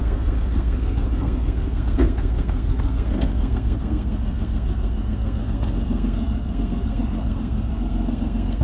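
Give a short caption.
A ute's engine runs at a low, steady idle while it backs a boat trailer down into the water.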